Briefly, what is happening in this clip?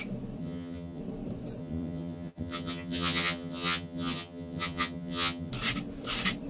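Carrot being shredded with a hand-held julienne peeler.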